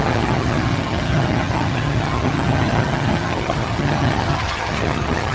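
Pool water splashing and sloshing as a steady rush of noise, with faint voices under it and two stretches of low rumbling, about a second in and again around the middle.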